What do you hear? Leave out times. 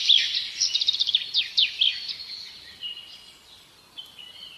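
A songbird singing.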